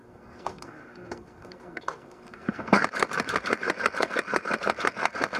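Airsoft gun firing one long full-auto burst of sharp, evenly spaced shots, about ten a second, lasting some three and a half seconds and cutting off sharply. Faint rustling and a few light knocks come before it.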